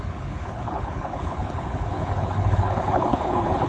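Class 150 diesel multiple unit approaching along the track, its diesel engine and wheel-on-rail rumble growing steadily louder as it nears.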